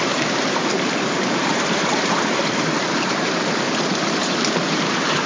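Fast mountain stream rushing over rocks in a shallow riffle, a steady unbroken wash of water.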